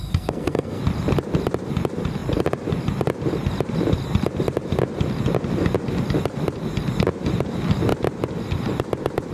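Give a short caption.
Starmine fireworks barrage.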